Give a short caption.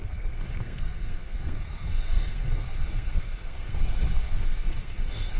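Wind buffeting the microphone of a camera riding on a moving bicycle, a steady uneven rumble.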